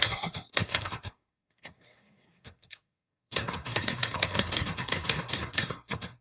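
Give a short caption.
Brother Charger 11 manual portable typewriter being typed on.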